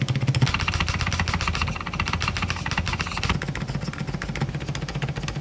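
Soft, muted keystrokes on an AULA F87 Pro mechanical keyboard fitted with Outemu silent peach V2 switches, pressed in quick irregular runs. The clacks are quiet and damped, as silent switches should sound.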